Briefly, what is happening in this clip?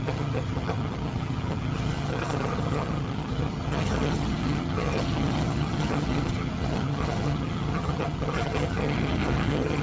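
PRO-14HP wood chipper's 14 hp engine running steadily.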